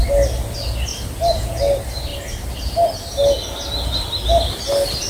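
Common cuckoo calling, faint: the two-note 'cuck-oo' with the second note lower, four times at about one call every one and a half seconds. Small birds twitter higher behind it, and a single sharp knock comes just before the end.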